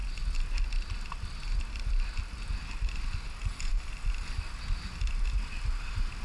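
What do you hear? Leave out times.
Wind buffeting the microphone of a camera on the handlebars of a moving Brompton folding bicycle: a steady, unsettled low rumble with tyre and road noise beneath it.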